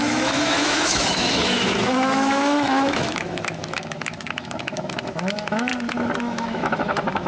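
Audi Sport Quattro S1's turbocharged five-cylinder engine at full throttle, its pitch climbing through the revs, then dropping off about three seconds in with a rapid crackle of pops before it pulls up through the revs again.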